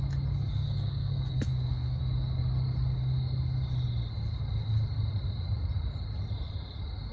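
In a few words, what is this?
insects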